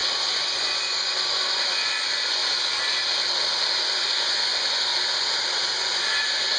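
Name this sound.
circular saw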